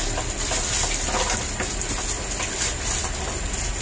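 Handling noise from a welding machine's ground clamp and cables being unpacked: scattered light clicks and rustling as the clamp and coiled cable are moved about.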